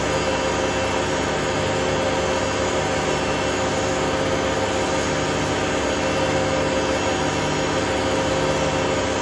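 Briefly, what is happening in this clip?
Hotpoint Aquarius WMA32 washing machine on a test spin, its drum turning at high speed. The motor gives a steady whine over the drum's rumble.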